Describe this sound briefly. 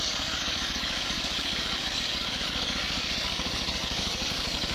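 Homemade table circular sawmill running continuously, its engine running steadily while the large blade rips a mahogany log lengthwise into boards.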